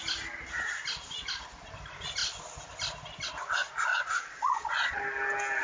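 Muscovy ducks making faint, soft calls: short chirps, then a longer drawn-out call about four and a half seconds in.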